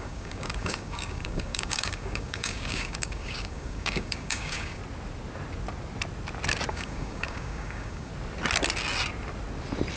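Irregular sharp clicks and short scrapes of via ferrata gear as a climber moves down the route: carabiners and hardware knocking against the steel cable and rock. The two loudest clicks come about two and a half and four seconds in, with bunches of scraping clicks near the end.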